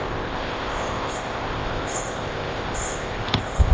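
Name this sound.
bird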